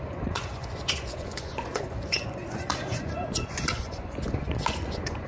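Pickleball paddles striking a plastic pickleball: sharp, hollow pops at irregular intervals, roughly one every half second to a second, over a steady low rumble.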